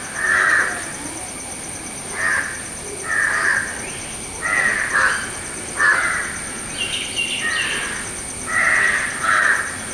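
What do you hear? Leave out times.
Crows cawing.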